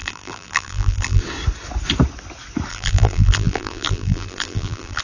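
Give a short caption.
A man chewing and eating snake meat and bamboo shoots close to the microphone, with many short, sharp mouth clicks and smacks.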